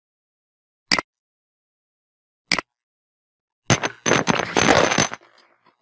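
Computer mouse clicking: three sharp single clicks about a second and a half apart, then a quick clatter of clicks and knocks lasting about a second and a half, with a few more clicks near the end.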